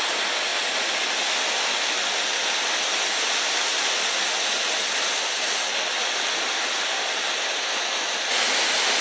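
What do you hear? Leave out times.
Handheld gas torch flame hissing steadily as it chars the surface of an oak frame.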